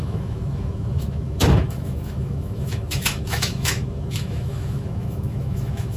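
One sharp knock, like a cabinet door or lid shutting, about one and a half seconds in. A few faint clicks and taps of things being handled follow, over a low steady room hum.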